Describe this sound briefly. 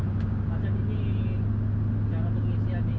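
Scania truck's diesel engine droning steadily inside the cab while driving on the road.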